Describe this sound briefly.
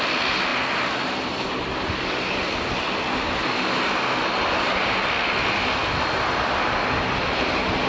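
Bombardier DHC8-Q400's twin Pratt & Whitney PW150A turboprop engines running at taxi power: a steady propeller drone under turbine hiss that swells and eases a little as the aircraft taxis.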